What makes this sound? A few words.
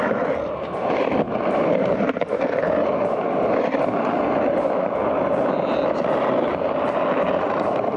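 skateboard wheels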